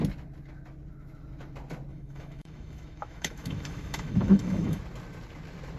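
Rain falling on a car, heard from inside the cabin: a steady low rumble with scattered ticks of drops. There are brief louder low rumbles at the start and about four and a half seconds in.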